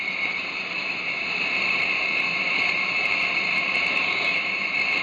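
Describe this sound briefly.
Metal lathe skimming a cast-iron brake disc. The spindle runs steadily.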